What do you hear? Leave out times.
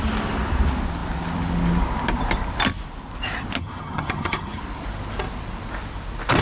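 Car sounds.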